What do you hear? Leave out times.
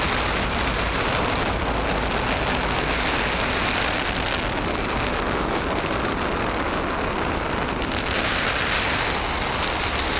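Steady noise of a moving boat: a low engine rumble under a constant hiss of wind and water rushing past.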